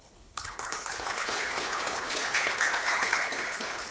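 Audience applauding, starting about half a second in as a dense patter of many hand claps.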